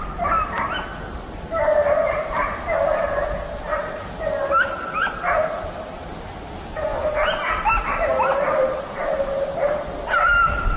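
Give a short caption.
A pack of beagles baying, many short overlapping cries, the hounds' voice while running a rabbit.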